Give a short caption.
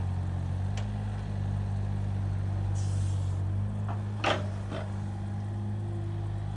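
Takeuchi TB135 mini excavator's diesel engine running steadily under working load, its pitch shifting slightly now and then. Many short, sharp knocks and clanks from the digging work sound over it, several in quick clusters.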